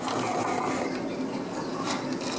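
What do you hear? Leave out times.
A dangling plastic toy rattling and clicking against a wooden door as a kitten paws at it, in three short bursts.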